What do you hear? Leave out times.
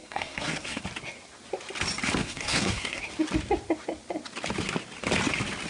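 Hollow plastic ball-pit balls clattering and knocking together in irregular bursts as a Shiba Inu puppy scrambles through them.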